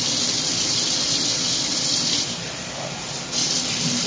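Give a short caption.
Water running steadily from a tap.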